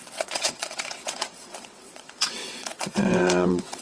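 3x3x3 Mixup Plus plastic puzzle cube clicking as its layers are turned by hand, a quick irregular run of small clicks with a sharper clack about halfway through. A short hummed voice sound comes in near the end.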